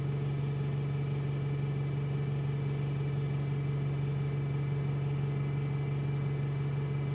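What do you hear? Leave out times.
Wright StreetLite single-decker bus standing still with its engine idling, heard from inside the passenger saloon: a steady low hum that does not change.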